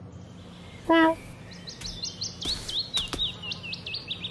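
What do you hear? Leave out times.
Short squeaky calls.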